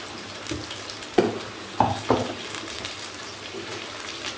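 Sliced eggplant sizzling in hot oil in a non-stick kadai as it is stirred with a silicone spatula. A few sharper scrapes and knocks of the spatula against the pan stand out about one and a half and two seconds in.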